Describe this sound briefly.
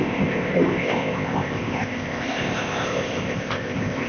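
SANY hydraulic excavator's diesel engine running under load with a steady hydraulic whine as the bucket digs and handles quarry rock. Rocks clatter and the bucket clunks several times.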